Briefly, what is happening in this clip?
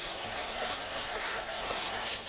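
Boar-bristle shaving brush (Omega 10065) swirling and rubbing lather over a bearded face: a faint, steady wet brushing.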